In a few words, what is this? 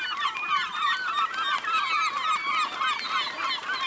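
gull colony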